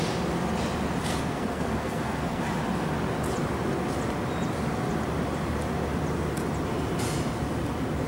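Spartan fire engine's diesel engine idling, a steady low rumble with no change in speed.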